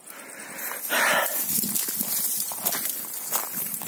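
Footsteps on a dry dirt trail, with dry brush rustling: a louder crunch about a second in, then smaller irregular steps and rustles.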